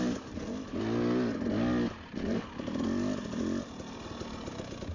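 Husqvarna dirt bike engine revving on the throttle, its pitch rising and falling in several surges. About three and a half seconds in it drops back to a steady idle as the bike comes to a stop.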